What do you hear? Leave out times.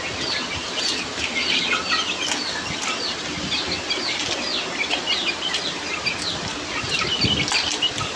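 A flock of White-crested Black Polish chickens chattering with many short, high chirps and clucks, over rustling in wood-shaving litter, with a few sharp taps.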